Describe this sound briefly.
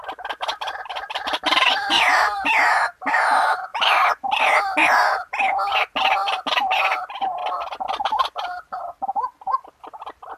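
White-breasted waterhen calling.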